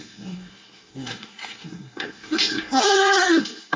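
Small dog whining: one drawn-out high cry, about a second long, that rises and falls near the end, shortly after a sharp knock.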